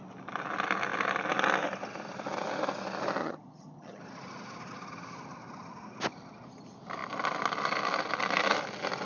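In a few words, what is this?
RC truck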